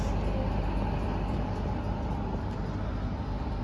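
Class 91 electric locomotive standing at the platform, giving off a steady low hum.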